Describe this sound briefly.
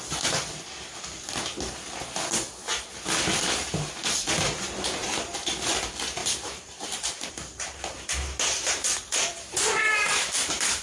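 Kittens scrambling in and around a nylon pop-up play tunnel, giving a dense run of rustling and claw scratching.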